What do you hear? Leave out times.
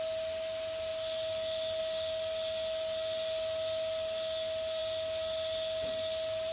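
Vacuum cleaner running steadily: a constant whine over the hiss of air drawn through the hose, the nozzle being worked over a sofa's seat base.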